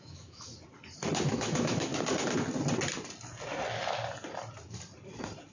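A flock of domestic pigeons feeding on the floor: a loud flurry of wing flapping and scuffling from about a second in until about three seconds, then softer cooing.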